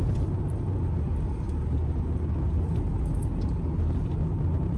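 Steady low rumble of a car driving, heard from inside the cabin, with a few faint ticks over it.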